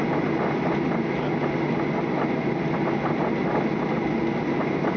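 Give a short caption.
Cabin noise inside a Boeing 737-800 taxiing: its CFM56 engines running at low thrust over the steady rumble of the wheels on the taxiway, with faint irregular clicks and knocks.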